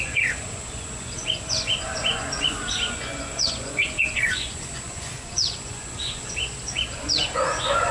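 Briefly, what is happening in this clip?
Red-whiskered bulbuls calling with many short, sharp chirps scattered throughout.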